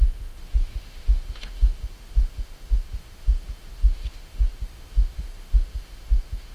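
Dull, low thumps at about two a second: handling knocks picked up by the body-worn camera as the angler cranks the spinning reel and works the rod. A few faint clicks sound over them.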